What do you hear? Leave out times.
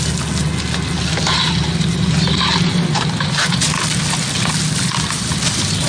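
Dry, extra-crunchy dusty blocks crumbled by hand: a constant crackling crunch, with grains and dust pattering into a steel bowl and a few sharper cracks as larger pieces snap off. A steady low hum runs underneath.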